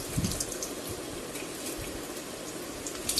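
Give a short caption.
Vermicelli-coated paneer cutlets deep-frying in hot oil in a wok: a steady sizzle with bubbling.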